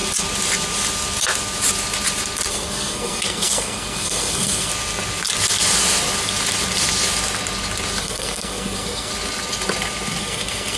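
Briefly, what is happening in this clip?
Small parts being handled on a workbench: scattered light clicks and taps as tiny plastic armature bearings are tipped out of their small plastic packet, with a few short bursts of packet rustling.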